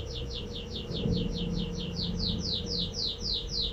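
A bird singing faintly: a long, even series of quick falling chirps, about five a second.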